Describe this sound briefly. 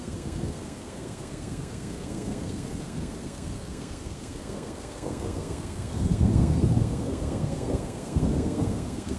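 Rain falling steadily through a thunderstorm, with two loud rolls of thunder.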